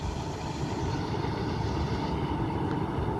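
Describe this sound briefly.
Malkit 997 combine harvester running steadily, its unloading auger pouring soybeans into a trailer, with a steady hum from the machinery.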